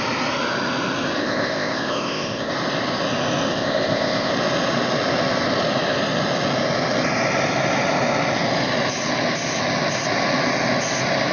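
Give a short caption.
MAPP gas hand torch burning with a steady hiss, its flame heating small brass engine parts so they can be tinned with soft solder.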